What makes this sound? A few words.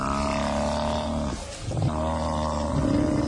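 wild animals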